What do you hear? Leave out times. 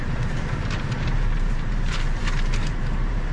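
Honda car's engine running, heard from inside the cabin.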